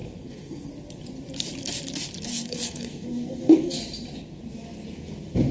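Hands rubbing and ruffling dry hair during a head massage: a run of short scratchy rustles, with a sharp tap about three and a half seconds in and a duller thump near the end.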